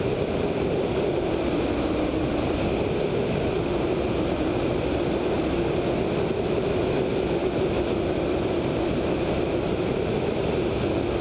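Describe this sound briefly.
VL Viima II biplane in level cruising flight. Its Siemens-Halske Sh 14A seven-cylinder radial engine drones steadily under a heavy rush of wind over the wing-mounted camera.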